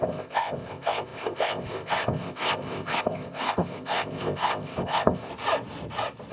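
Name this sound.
handsaw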